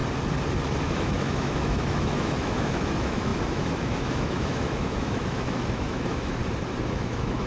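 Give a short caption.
Suzuki GSX-S1000GT's inline-four engine running steadily at low speed.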